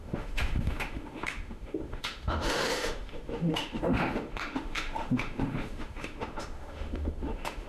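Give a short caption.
Close-miked chewing of rice and boiled beef with mustard leaf, eaten by hand: wet lip smacks and mouth clicks at irregular intervals.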